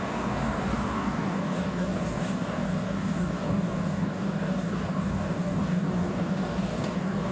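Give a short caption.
Steady low hum of field kitchen equipment running.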